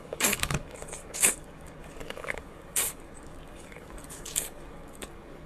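Close-up eating of king crab legs in butter sauce: chewing and wet squishing, with about four sharp crackling snaps, the loudest about one and a half seconds in.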